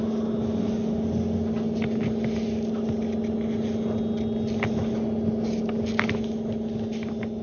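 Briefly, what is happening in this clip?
Steady low electrical hum at one pitch, with a few faint clicks.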